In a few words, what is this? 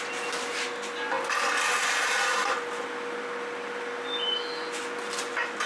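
room tone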